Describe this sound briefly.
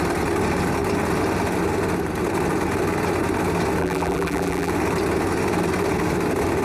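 Go-kart's small engine running steadily under way.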